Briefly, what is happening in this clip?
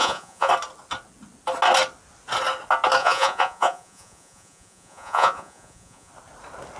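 Thin dry twigs snapping and scraping against a metal can hobo stove as they are poked into a newly lit fire.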